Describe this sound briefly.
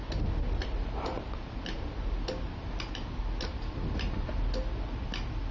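Mechanical relays on a RelaySquid relay board clicking as spotlights are switched on and off in quick succession.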